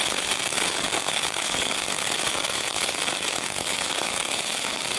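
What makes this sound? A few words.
welding arc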